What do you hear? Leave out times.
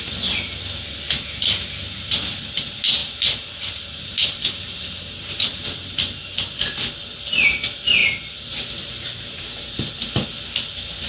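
Spatula scraping and knocking against a stainless steel mixing bowl while crumbly pastry dough is stirred, in scattered irregular clicks and scrapes.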